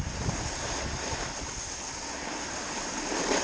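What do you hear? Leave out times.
Wind buffeting the microphone with the hiss of a snowboard sliding over snow, swelling and easing several times.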